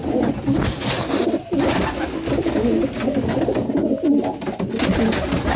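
Racing pigeon cooing over and over in low, wavering phrases, with a sharp tap about half a second in.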